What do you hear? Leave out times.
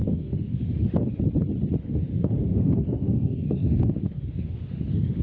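Wind buffeting the camera microphone: a loud, low rumble that rises and falls in gusts throughout.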